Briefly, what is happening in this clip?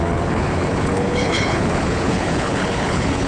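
2015 Yamaha R1 crossplane-crank inline-four riding along under way, its pitch climbing and levelling off several times through the gears.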